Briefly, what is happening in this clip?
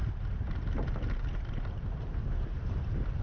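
Wind buffeting the microphone of a camera riding on a moving bicycle: a loud, steady low rumble.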